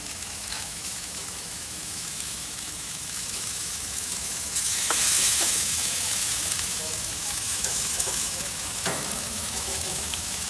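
Marinated chicken pieces sizzling on the grates of a gas grill set to low flame: a steady hiss that grows louder about four and a half seconds in.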